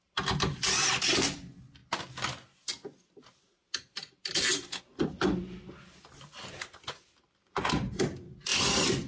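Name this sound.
cordless drill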